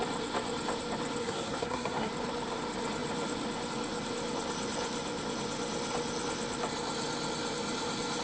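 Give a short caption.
An aerosol spray can of filler primer hissing in about six short bursts.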